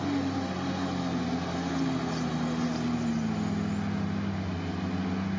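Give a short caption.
Engines of a 1.8-litre Lada Niva and a 3.3-litre Nissan Patrol running hard together, pulling through deep mud in a side-by-side drag race.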